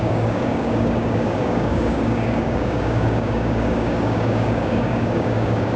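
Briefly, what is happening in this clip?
Steady hum and drone of a stationary E233-series electric train's onboard equipment running while it stands at a platform.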